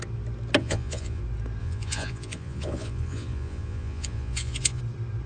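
Small metallic clicks and rattles from hands working at a car's clutch pedal assembly, with two sharp clicks, one about half a second in and one near the end, over a steady low hum.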